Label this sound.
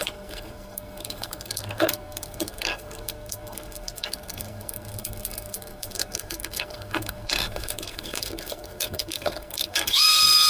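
power tool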